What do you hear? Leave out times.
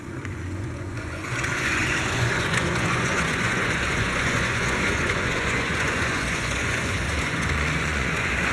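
Model ICE high-speed train running on metal track.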